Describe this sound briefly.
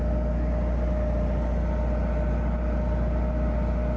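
Jeep engine running steadily as the jeep drives along a rough dirt track, heard from inside the cabin: a constant low rumble with a steady whine over it.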